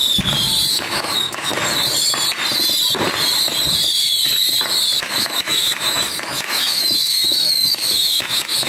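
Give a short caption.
A fireworks cake of over 5000 small whistling rockets (baby whistle rockets) firing nonstop: a dense, wavering high-pitched whistle over a constant crackle of tiny pops.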